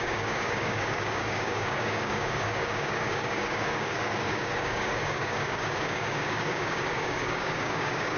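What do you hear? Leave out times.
Carton folder-gluer (gluing and pasting machine) running at speed, its belts and rollers carrying cartons through, with a steady, even mechanical noise.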